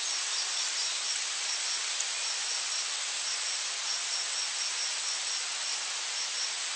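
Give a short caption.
Insects chirping and buzzing: a steady high-pitched drone with rapid cricket-like pulsing repeated throughout.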